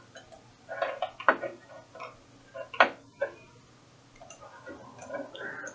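A few faint clicks from a computer mouse and keyboard. The sharpest come about one and a half seconds in and twice around three seconds in.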